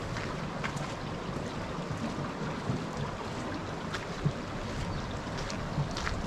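Steady outdoor ambience: an even rushing noise, like wind or running water, with a few faint ticks scattered through it.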